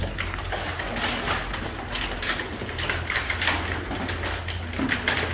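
Room ambience with a steady low hum and scattered small clicks and rustles, a couple of them sharper near the end.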